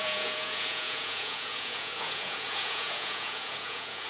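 Yogurt-marinated mutton pieces sizzling loudly in hot ghee: a dense, steady hiss as the wet marinade hits the fat.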